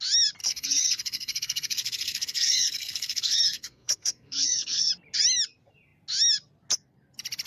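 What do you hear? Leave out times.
Bird-lure recording of a Sunda pygmy woodpecker and an olive-backed sunbird calling.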